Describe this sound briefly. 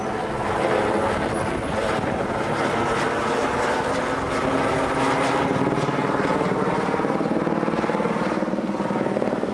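Firefighting helicopter carrying a slung water bucket flies past overhead.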